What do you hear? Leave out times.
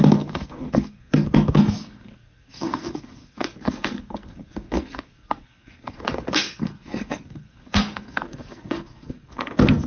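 Handling of a hard plastic toy case: scattered clicks, taps and thunks as it is handled and opened.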